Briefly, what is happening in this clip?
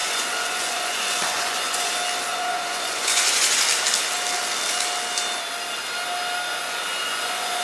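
Alfawise AR182BLDC cordless stick vacuum running on carpet with its motorised power brush: a steady high motor whine over the rush of air.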